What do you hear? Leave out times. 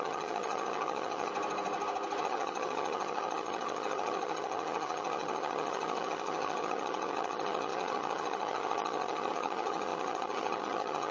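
Small benchtop metal lathe running steadily under slow power feed, taking a light finishing cut on a cylinder-cover casting; the motor and gear train give an even whir with several held whining tones.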